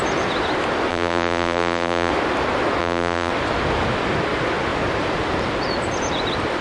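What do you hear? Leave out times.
Steady rush of water from Oshinkoshin Falls, an even noise with no change.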